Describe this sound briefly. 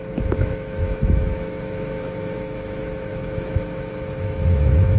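Steady faint hum throughout, with scattered light clicks and low knocks from a computer power supply circuit board and soldering iron being handled while unused wires are desoldered.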